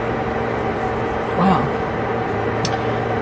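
Steady mechanical hum of a running fan or appliance, holding a few even tones, with one faint click near the end.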